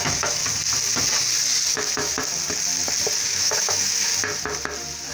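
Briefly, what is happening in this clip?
Chopped onion and garlic sizzling in hot oil in a nonstick frying pan while a wooden spoon stirs them, a steady hiss with many small sharp clicks throughout. The onion and garlic are being browned as the base of a sauté.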